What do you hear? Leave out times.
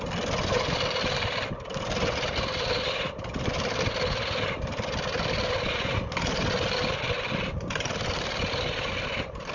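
Wood lathe turning: a hand-held turning tool cuts a spinning wood blank with a steady rasping, shaving noise over the low running of the lathe.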